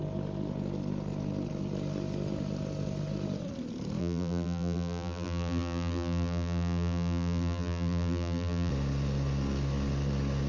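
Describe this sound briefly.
Sharmax 4 petrol outboard motor running steadily under way on an inflatable boat.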